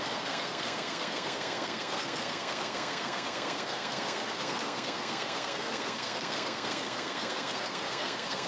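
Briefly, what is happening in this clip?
Steady rain falling, a constant even hiss with no change throughout.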